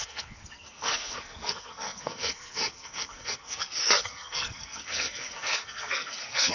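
American Staffordshire terrier whimpering and yipping, excited on a mouse hunt: short, irregular sounds, a couple each second, the loudest about four seconds in.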